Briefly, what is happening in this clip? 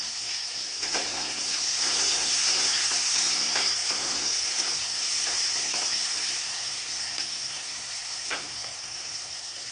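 Chopped onions sizzling in hot oil in an aluminium kadai, frying to brown, with a few sharp clinks of a steel spatula stirring against the pan.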